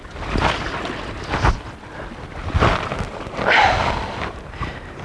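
Fly line swishing through the air in a series of false casts, about one swish a second, with a longer hiss near the end as the line shoots out, over wind on the microphone.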